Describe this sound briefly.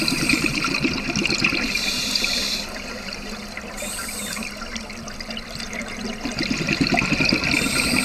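Scuba diver breathing through a regulator, heard underwater.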